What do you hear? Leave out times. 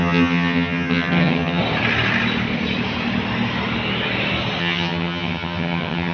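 Road traffic going by.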